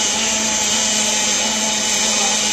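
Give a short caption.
Automatic narrow-gap welding machine's arc burning steadily on a circumferential seam of a cylinder turned in the machine's chuck, giving a continuous, even hum and hiss.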